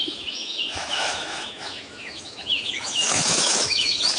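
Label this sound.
birds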